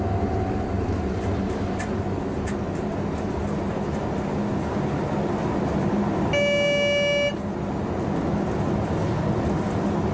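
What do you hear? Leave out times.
A DB class 140 (E 40) electric locomotive running, heard from inside its cab: a steady hum over rail running noise.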